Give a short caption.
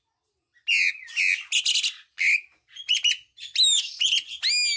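Asian pied starling (jalak suren) singing in repeated phrases of rapid chattering and whistled, gliding notes.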